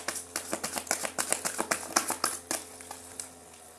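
A deck of tarot cards being shuffled by hand, a rapid run of crisp card clicks and flicks that thins out and fades about three seconds in.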